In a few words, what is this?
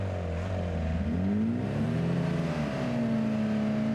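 car engine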